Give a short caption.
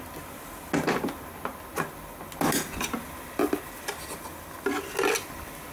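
Hands opening the clear plastic door of a toy cup-noodle vending machine and lifting out a paper cup of instant noodles: about a dozen sharp plastic clicks and knocks.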